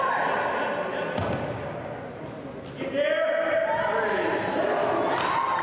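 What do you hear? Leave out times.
Basketball bouncing on a hardwood gym floor during play, a few sharp knocks in a large, echoing hall.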